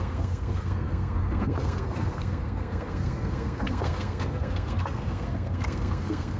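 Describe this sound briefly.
Steady low drone of a nearby ferry's engines running, with a few short sharp knocks scattered through.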